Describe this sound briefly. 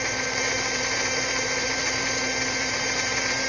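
Small Arduino-controlled electric fan running steadily at 77% of full speed, a steady hum with faint constant higher tones.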